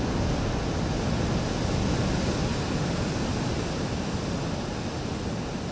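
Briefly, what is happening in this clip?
Surf breaking and washing up a sand beach, a steady rushing noise, with wind on the microphone.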